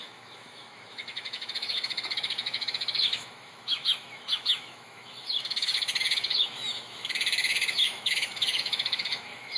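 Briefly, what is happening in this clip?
Eagle calls from a nest webcam, played through a laptop's speaker.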